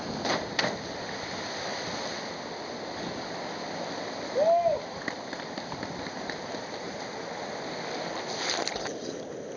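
Steady rush of water in a canyon pool fed by cascades. Sharp splashes come about half a second in and again near the end, as a jumper hits the water and the water churns close by. A short cry that rises and falls in pitch is heard about halfway.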